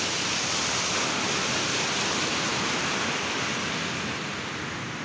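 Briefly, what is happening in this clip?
Ocean surf breaking on the beach.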